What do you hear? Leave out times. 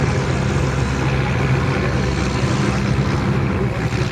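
Motor fishing boats' engines running, a steady low drone as the boats cruise past close by.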